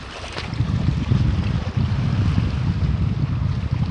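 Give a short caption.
Sea water washing and lapping against the rocks of a rocky shoreline.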